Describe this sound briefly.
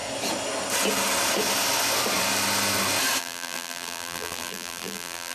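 Citizen Cincom M16VIII Swiss-type CNC lathe running: a steady whirring with several high, held tones.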